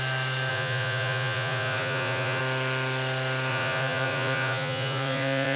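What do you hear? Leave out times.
Electric orbital sander with a round pad running steadily while sanding a wooden panel patched with wood filler, a constant motor hum with the rasp of sandpaper on wood.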